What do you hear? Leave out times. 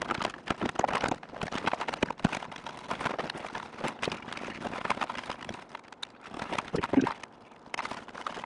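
Plastic dash and center-console trim of a Lexus SC being pried and pulled loose by hand: irregular clicks, knocks and rattles of panels, clips and wiring connectors, with rustling between them.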